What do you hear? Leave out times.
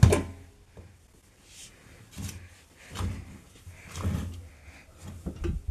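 Laundry being put into the open drum of an Arcelik 7103 Y front-loading washing machine.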